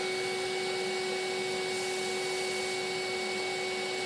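Sump cleaner running on suction, its wand drawing milky coolant and metal chips out of a machine's coolant tank: a steady rushing suction with a constant whine over it.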